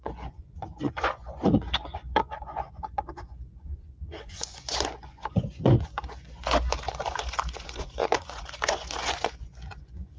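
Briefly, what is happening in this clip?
Hands handling and opening a cardboard Topps Triple Threads card box: scraping and tapping cardboard, a few sharp knocks, and spells of crinkling and tearing from the silver foil-wrapped pack inside.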